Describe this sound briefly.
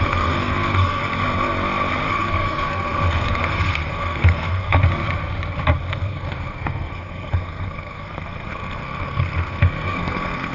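Honda CRF dirt bike's single-cylinder four-stroke engine running as it is ridden over bare rock, the throttle rising and easing off, with wind on the microphone and occasional sharp knocks.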